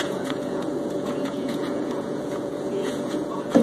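Light taps and handling noises of raw pork ribs being moved and patted on an aluminium sheet pan as dry rub is dabbed onto them, with one louder knock near the end, over a steady faint hum.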